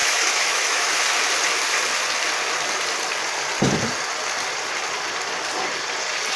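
Water poured into a hot frying pan of oily masala and fish, the pan sizzling and bubbling steadily and easing slowly. A short knock comes about four seconds in, and the curry is stirred with a spatula near the end.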